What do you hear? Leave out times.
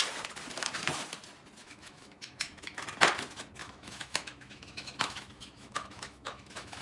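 Plastic cable ties snipped one after another with a small handheld cutter, irregular sharp clicks, amid rustling and crinkling of foam and paper packaging being pulled off a bicycle frame.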